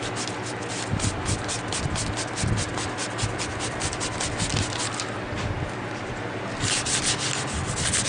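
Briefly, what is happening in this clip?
Small applicator rubbing along a tooled leather belt in quick back-and-forth strokes as colour is worked into the leather.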